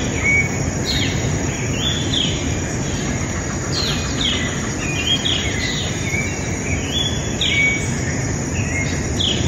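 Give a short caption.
Rainforest chorus: many birds calling at once, short sharp calls that sweep downward, one after another without pause, over a steady background hiss and a thin, steady high-pitched drone.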